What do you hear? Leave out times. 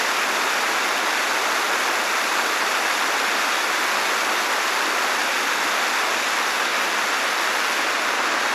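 Gas torch flame hissing steadily against a billiard 8 ball.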